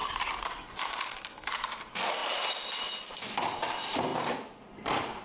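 Broken light-bulb glass clinking and rattling as it is swept with a broom into a dustpan and dumped into a trash bin, with a few sharp knocks.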